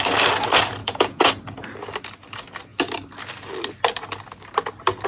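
Addi 22-needle circular knitting machine being cranked by hand, its plastic needles clicking and clattering. The clicks come thick and fast for about the first second and a half, then thin out to scattered single clicks.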